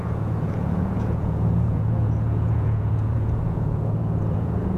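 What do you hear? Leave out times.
Large propeller-driven airtanker flying low overhead.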